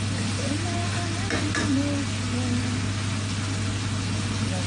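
Chicken frying in a pan: a steady sizzle, with a low steady hum underneath and two sharp clicks about one and a half seconds in.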